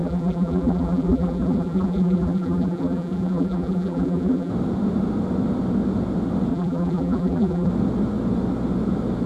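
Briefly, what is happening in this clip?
Steady cabin noise of a car cruising on a highway: engine and tyre drone with a constant low hum, heard from inside the car.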